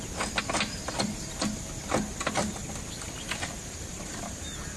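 Light clicks and knocks of metal, about eight of them in the first three seconds and few after, as hands work the bolts on the rim of a Mahindra 575 tractor's steel rear wheel.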